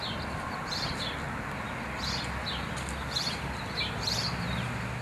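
Small birds chirping: short high chirps, one or two a second, over a steady low outdoor rumble.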